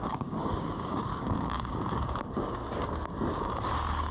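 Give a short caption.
Fireworks going off: scattered sharp pops and bangs over a constant background.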